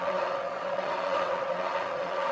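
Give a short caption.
Hand-held immersion blender running steadily in a tall glass beaker, blending tahini garlic sauce.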